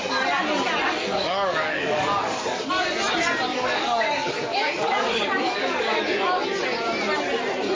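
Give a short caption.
Crowd chatter: many people talking at once in overlapping conversations, with no single voice standing out, at a steady level throughout.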